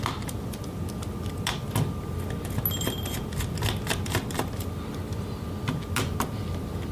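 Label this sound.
screwdriver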